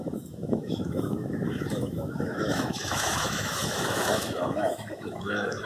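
Wind buffeting the microphone and water washing along the hull of a sailing boat under way, with a louder hissing rush of water about two and a half seconds in that lasts a second and a half.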